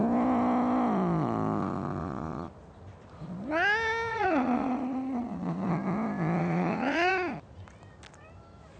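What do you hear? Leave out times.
Cats yowling at each other in a fight: a string of long, drawn-out caterwauls whose pitch rises and falls, loud high yowls trading off with lower, quieter moaning calls.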